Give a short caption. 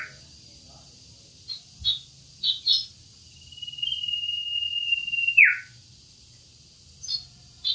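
Male common iora (cipoh) calling.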